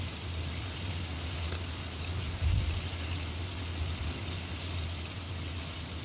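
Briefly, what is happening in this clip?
Pieces of salted fish frying in shallow oil in a steel wok, a steady sizzle over a low hum, as they are turned with metal tongs.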